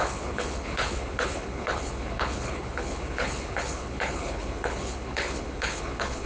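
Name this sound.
oil pastel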